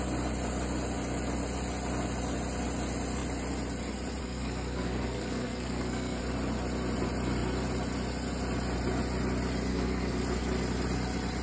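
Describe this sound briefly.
Small gasoline engine of a homemade cable winch running steadily.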